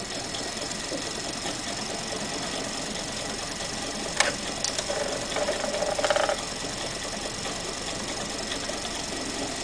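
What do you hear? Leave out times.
Small homemade candle-heated Stirling engine running and turning a small DC motor.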